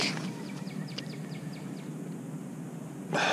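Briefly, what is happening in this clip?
A steady low hum with faint high chirps.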